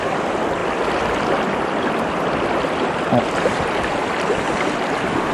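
River water flowing over stones: a steady rush of current.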